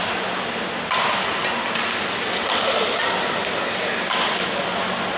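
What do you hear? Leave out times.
Badminton rackets striking a shuttlecock in a rally.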